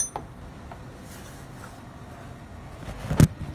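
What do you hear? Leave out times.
Scattered metallic clinks and knocks of tools and parts being handled under a car.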